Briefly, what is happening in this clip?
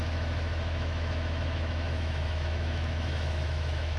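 John Deere 6506 tractor running at a steady speed while the slurry tanker fills through its suction hose, a loud constant drone with a deep hum.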